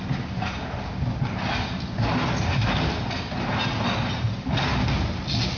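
Kobelco hydraulic excavator running, with irregular bursts of grinding and scraping metal as it tears apart a burnt-out electric train carriage for scrap. The loudest bursts come about halfway through and again near the end.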